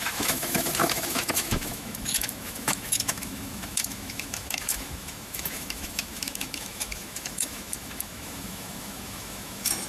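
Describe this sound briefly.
Metal parts being handled and set into a machine vice.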